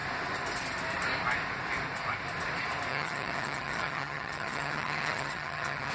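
Inside an R160B subway car as the train pulls away from a station and gathers speed: steady rumble of the wheels on the rails and the traction motors.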